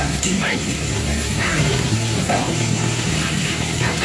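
A steady low motor rumble, like an engine running nearby, under short bursts of talk and laughter.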